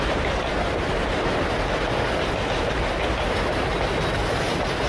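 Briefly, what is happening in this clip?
Freight train of loaded autorack cars rolling past, the wheels clicking over the rail joints. The sound fades.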